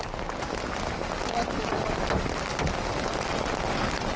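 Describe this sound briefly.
Giant hailstones pounding a vehicle's body and glass: sharp, irregular hits over a steady rush of wind-driven rain and hail coming in through the smashed back window.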